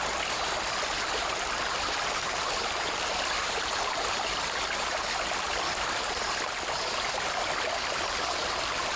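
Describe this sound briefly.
A small, shallow stream running and trickling over rocks and pebbles: a steady babbling of rolling water. Recorded at close range with a ZOOM H6 through its XYH-6 X/Y microphone.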